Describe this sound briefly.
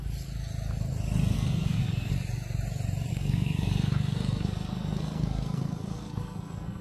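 A motor vehicle passing by.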